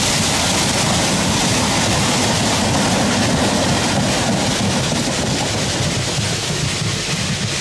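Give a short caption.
Museum railway train running past: a steady rushing noise.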